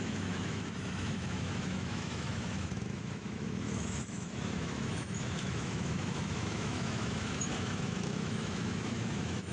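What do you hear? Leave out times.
Motorcycle engine running at low speed in slow, dense street traffic, mixed with the steady drone of the motorbikes and jeepneys around it.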